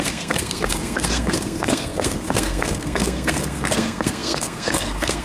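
Footsteps of a person running on a paved street, about three strides a second, over a low rumble.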